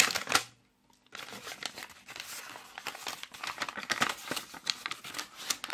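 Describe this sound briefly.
Folded paper wrapper rustling and crinkling in the hands as it is unfolded.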